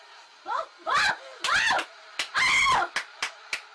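Women squealing and screaming with excitement: several loud shrieks that rise and fall in pitch, followed by a few sharp hand claps near the end.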